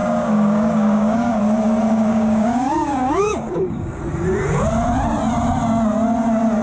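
Custom 5-inch FPV quadcopter's T-Motor F60 Pro IV 1750kv brushless motors spinning Ethix P3 props, heard from on board: a steady buzzing whine. About two and a half seconds in it swoops sharply up in pitch, then drops low and quieter for about a second before climbing back to a steady buzz, the sound of the throttle punched and then cut.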